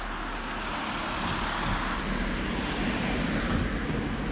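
Street traffic noise: a motor vehicle passing close by, its rumble and tyre hiss swelling to a peak about three and a half seconds in and easing off near the end.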